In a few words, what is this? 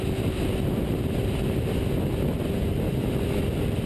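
motorcycle engine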